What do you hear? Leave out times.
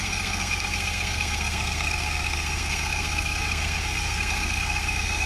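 Kolb ultralight's pusher engine starting.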